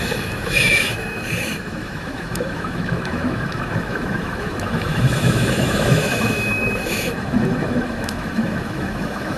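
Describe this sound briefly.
A scuba diver breathing through a regulator, heard underwater: a steady muffled hiss.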